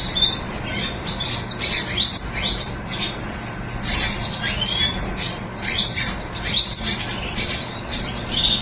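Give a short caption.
European goldfinches of the large 'major' race in a wire breeding cage, giving short high twittering chirps again and again, with wing flutters as they flit about the cage.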